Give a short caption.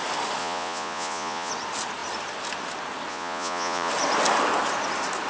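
Street ambience.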